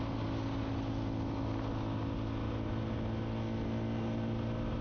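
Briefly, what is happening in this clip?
Motorcycle engine running at a steady cruising speed, its note holding level.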